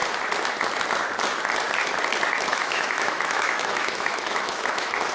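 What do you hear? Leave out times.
Concert audience applauding steadily.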